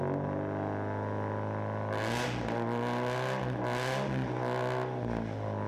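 Subaru BRZ rally car's flat-four engine running through its exhaust, mostly at a steady idle with two brief rises in revs about two and four seconds in.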